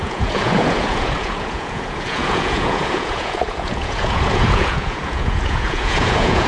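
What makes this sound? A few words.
ocean waves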